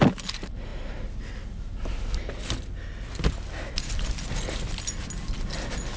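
Car keys and the metal clips of a fish stringer jingling and clinking in hand while walking, with a couple of dull thumps, the first just after the start.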